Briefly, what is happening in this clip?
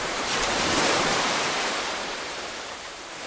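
Sea waves breaking and washing in as a steady rushing surf.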